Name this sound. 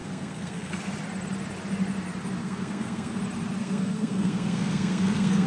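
diesel engine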